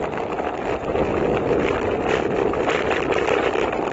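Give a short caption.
Steady wind and road noise of a bicycle riding along a paved city street, picked up by a camera mounted on the bike, with frequent small rattles and clicks as it goes over the pavement.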